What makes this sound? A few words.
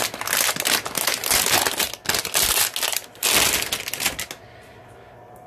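plastic bag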